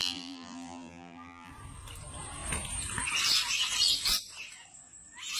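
Pet parrots calling with short, high chirps and squawks, coming in bursts: once just after the start, a cluster in the middle and again near the end.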